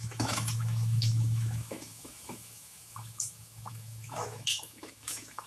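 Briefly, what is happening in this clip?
Ivy gourd bajjis deep-frying in hot oil, bubbling.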